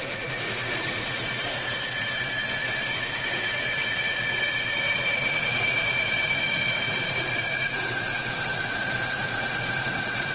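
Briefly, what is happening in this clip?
Band saw running with a narrow 1/8-inch blade, cutting a circle in dense melamine-faced board as the workpiece is turned on a pivot circle-cutting sled. It is a steady high whine, with one tone wavering slowly in pitch as the feed changes.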